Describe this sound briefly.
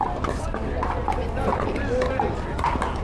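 Irregular sharp pops of pickleballs being struck by paddles and bouncing on the surrounding courts, over a murmur of voices.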